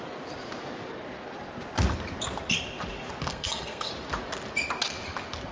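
Table tennis rally: the plastic ball clicks sharply off the bats and the table, several hits about every third to half second, with short squeaks of shoes on the court floor. A heavy thump about one and a half seconds in comes before the run of clicks.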